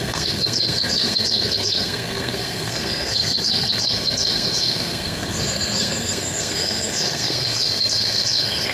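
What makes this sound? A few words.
bird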